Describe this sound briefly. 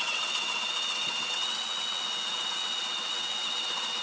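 Ridgid cordless hammer drill in drill mode on speed 1, boring a spade bit into a thick wooden beam.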